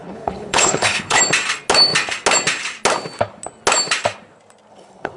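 Pistol fired in a fast string of about a dozen shots, with steel target plates clanging and ringing as they are hit. The shooting stops about four seconds in.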